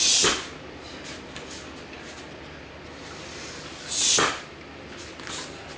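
Karate uniform sleeves swishing and snapping as two blocks are thrown about four seconds apart, each a quick rising whoosh that ends in a sharp crack.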